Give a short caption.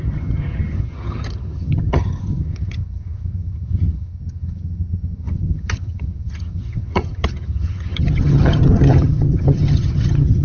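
Water sloshing and splashing against a plastic kayak's hull as a queenfish is held in the water on lip grips to be revived. Scattered clicks and knocks of handling come first.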